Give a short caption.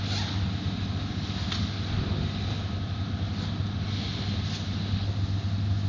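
Steady low mechanical hum of a room's ventilation, with scattered light clicks and knocks.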